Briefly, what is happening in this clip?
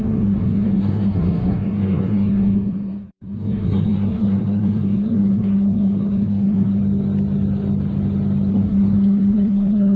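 Steady low drone of a train's diesel engine, one even hum that does not change.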